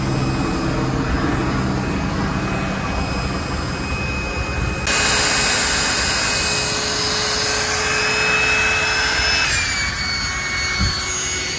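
Small 12-volt electric air pump, run from the car's cigarette-lighter socket, whining steadily as it inflates a vinyl air cushion. It gets louder about four and a half seconds in, and its pitch dips slightly near the end.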